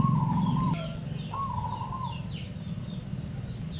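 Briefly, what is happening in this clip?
Outdoor ambience.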